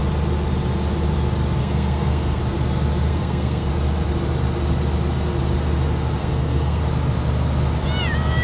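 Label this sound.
cat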